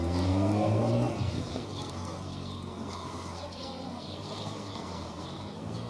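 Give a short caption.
A street-cleaning vehicle's engine running.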